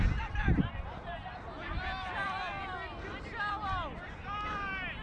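Several distant voices calling and shouting across an open field, overlapping, with no one voice close. Two short low thumps come about half a second and half a second in.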